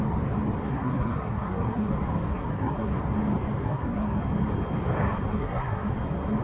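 Onboard running sound of a JR West 223-5000 series electric multiple unit at speed: a steady low rumble of wheels on rail and running gear, with a brief clatter about five seconds in.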